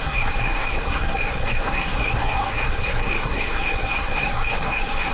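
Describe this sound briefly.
Night ambience of water trickling and lapping, under a steady, fast-pulsing cricket chorus and a higher continuous insect trill that comes and goes in places. A few short, arching calls sound now and then.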